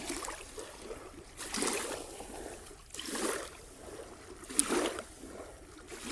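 Small waves lapping on a pebbly lake shore, a soft wash about every second and a half, with one short click near the end.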